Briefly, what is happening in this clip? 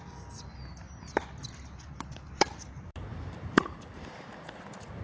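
Tennis rally on a hard court.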